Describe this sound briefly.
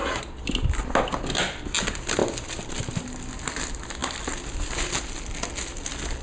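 Clear plastic shrink wrap being peeled off a cardboard box and crumpled in the hand: continuous crinkling with irregular sharp crackles.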